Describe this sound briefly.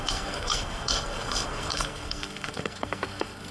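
Irregular crunching and crackling clicks, some sharper than others.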